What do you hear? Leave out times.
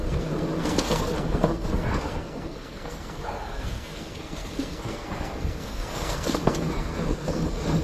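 Mountain bike riding over a dirt trail covered in dry leaves: tyres rolling through crushed leaves, with bike rattle, scattered knocks and wind on the microphone.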